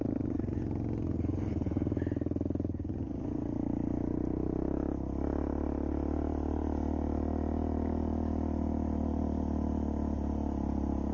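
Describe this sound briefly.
A vehicle engine running steadily while under way, its pitch rising and falling with the throttle.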